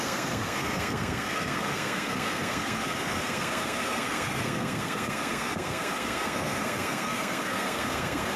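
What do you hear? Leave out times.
Loud, steady rush of a flooded river pouring over rocks at the lip of a waterfall, with wind buffeting the microphone in gusts. A thin steady high tone runs underneath.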